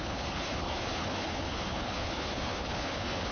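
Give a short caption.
Steady rush of water from a wide, low waterfall spilling over a ledge of basalt columns.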